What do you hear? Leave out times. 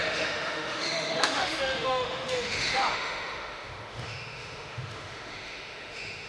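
Badminton rackets striking a shuttlecock in a large sports hall: sharp hits at irregular intervals, mixed with voices talking.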